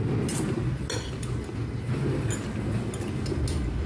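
Metal spoon and fork clicking and scraping against a ceramic rice bowl in a few short, separate clinks, over a steady low rumble.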